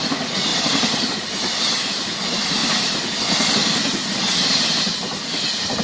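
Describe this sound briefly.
Electric-hauled passenger train of coaches passing close by at speed.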